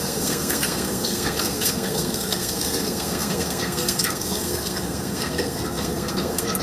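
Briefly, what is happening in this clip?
Restaurant wok station: a steady burner hum under metal clinks of a ladle or spatula against a wok.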